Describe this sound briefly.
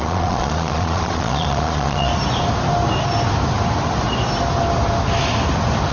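Outdoor background noise: a steady low rumble with a few faint, short high chirps scattered through it.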